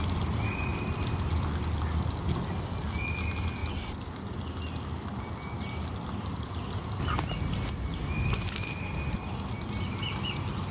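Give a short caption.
Woodland ambience.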